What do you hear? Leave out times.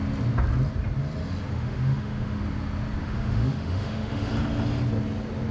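Wheel loader's diesel engine working, its pitch rising and falling as it revs and eases off, with occasional knocks.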